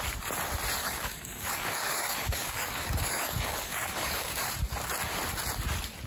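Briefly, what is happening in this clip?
Footsteps walking through thick dry fallen leaves: a continuous crunching and rustling of leaf litter underfoot, in a steady walking rhythm.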